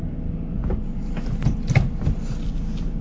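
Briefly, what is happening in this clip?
Alfa Romeo 159 driving: a steady low rumble of engine and road noise.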